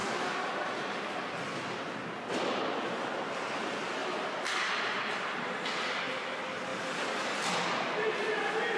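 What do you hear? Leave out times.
Ice hockey game heard from rinkside in a large echoing arena: repeated sharp thuds of pucks, sticks and players hitting the boards, with indistinct shouts from players.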